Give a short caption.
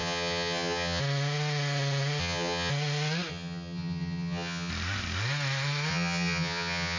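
Stihl MS 500i two-stroke chainsaw with a 32-inch bar felling an oak trunk.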